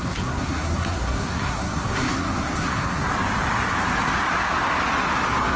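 Road noise while riding an electric kick scooter: a steady low rumble, with the hiss of a passing car swelling to its loudest about five seconds in. A few light clicks come in the first two seconds or so.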